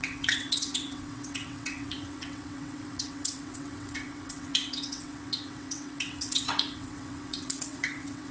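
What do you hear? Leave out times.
Fennel seeds and black peppercorns sizzling in hot sesame oil in a clay pot, with a constant patter of small irregular crackles and pops as the spices temper and turn reddish-brown on gentle heat.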